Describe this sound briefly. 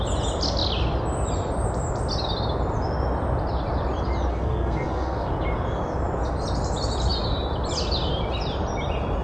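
Several small garden songbirds singing and calling, many short chirps and whistled phrases overlapping, over a steady background rush.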